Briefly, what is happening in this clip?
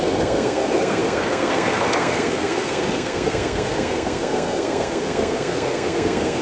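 Ocean surf breaking on a beach: a continuous wash of foaming water.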